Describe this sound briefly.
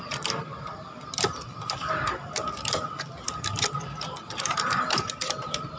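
Irregular sharp taps and clicks, sometimes several close together, over a faint steady high tone.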